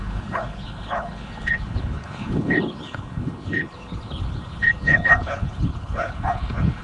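A dog barking repeatedly with short, irregular barks, and a drone remote controller's obstacle-warning beep sounding about once a second, then three times in quick succession a little past halfway, warning that the drone is close to a tree.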